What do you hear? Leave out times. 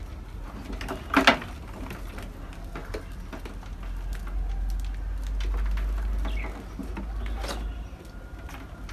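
Mice scrabbling about inside a wire-mesh cage trap, with faint short squeaks and a few sharp knocks against the wire and glass jar.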